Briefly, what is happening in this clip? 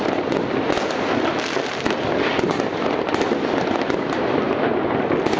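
Many fireworks going off at once all around: a dense, continuous rattle of distant bangs and crackles, with no pause between them.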